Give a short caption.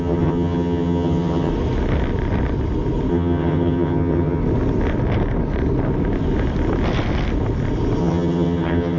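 Steady wind noise rushing over the camera microphone of a bicycle moving at race speed, heavy and low, with patches of higher hiss coming and going.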